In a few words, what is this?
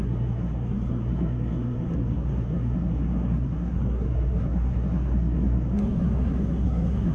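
tank engine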